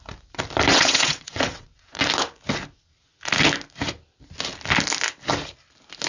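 Thick pink slime squeezed and pressed by hand, giving crackling squishes in about six or seven separate presses, roughly one a second.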